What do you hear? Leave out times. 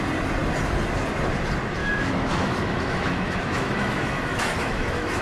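Double-stack container cars and piggyback trailer cars of an intermodal freight train rolling slowly past.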